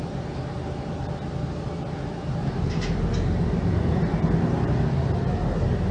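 Mercedes-Benz Citaro G articulated bus's OM457hLA six-cylinder diesel running with a steady low hum. About two and a half seconds in it grows louder as the engine takes on more load.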